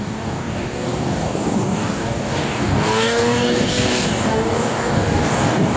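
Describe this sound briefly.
Several racing snowmobiles running flat out around an ice track, their engine notes rising and falling as they accelerate and pass. Wind buffets the microphone.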